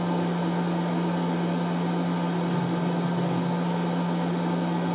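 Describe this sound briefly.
Steady low electrical hum, one unchanging tone with fainter overtones above it.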